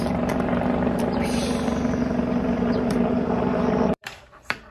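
A steady, aircraft-like engine drone sounds as a toy rocket-plane is flown through the air, cutting off suddenly about four seconds in. A few light clicks and taps of plastic magnetic toy pieces follow.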